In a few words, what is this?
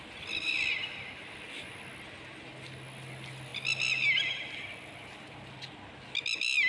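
animal call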